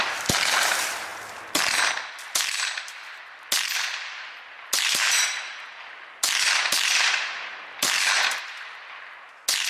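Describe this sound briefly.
Two .22 rimfire rifles firing more than a dozen shots at an irregular pace, some almost together. Each crack trails off in a long echo.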